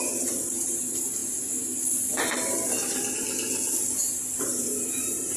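Beef and chicken sizzling on a hot teppanyaki steel griddle in a steady hiss, with metal utensils clinking on the plate twice, about two and a half seconds in and again near the end.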